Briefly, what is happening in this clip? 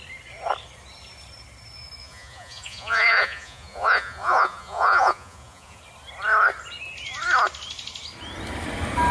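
Frogs croaking: about nine short, separate croaks with quiet gaps between them.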